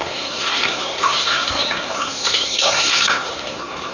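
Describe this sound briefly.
Water from a handheld shower head rinsing wet hair and splashing into a shampoo basin.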